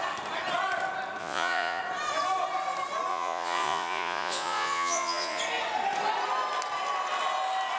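A basketball bouncing on the court during play, with indistinct voices of players and spectators in a large gym hall.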